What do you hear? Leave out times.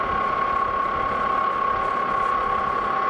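Lodge & Shipley metal lathe running under power feed while single-point cutting a thread: steady gear-train running noise with a constant high whine.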